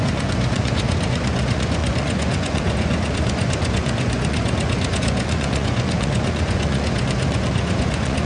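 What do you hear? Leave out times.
John Deere 720 diesel's two-cylinder engine running steadily under load, belted to a Baker fan, with the whir of the fan blades in the cage.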